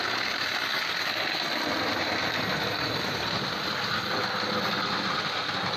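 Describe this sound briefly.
Electric model train running on the layout's track, its small motor whirring and its wheels rattling steadily over the rails.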